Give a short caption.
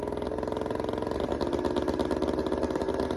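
Nissan 90 outboard motor with its cover off, running on choke after two years unused.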